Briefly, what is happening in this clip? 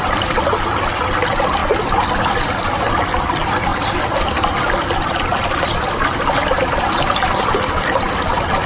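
Stream water splashing and trickling over rocks in a small cascade, a steady, unbroken rushing.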